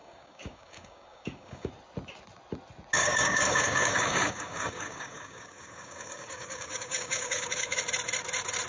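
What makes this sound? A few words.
lathe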